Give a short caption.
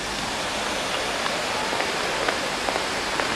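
Steady outdoor noise, an even hiss.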